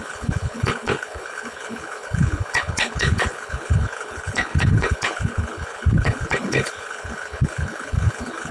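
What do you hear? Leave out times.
Thin steel hand chisel cutting and scraping into a carved hardwood dome, heard as short irregular clusters of sharp clicks, over a steady hum.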